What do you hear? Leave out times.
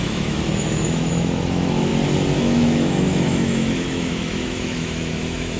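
A minibus passing close.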